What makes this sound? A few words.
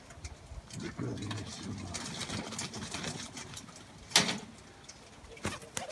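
pigeon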